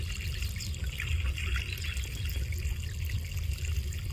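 Outdoor ambience: a steady low rumble with faint hiss, and a few faint high bird chirps about one to one and a half seconds in.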